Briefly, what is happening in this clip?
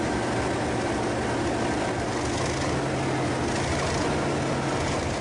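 Class 37 diesel-electric locomotive 37703, with its English Electric V12 engine, running slowly past with its train, with thin high wheel or brake squeals in the first part.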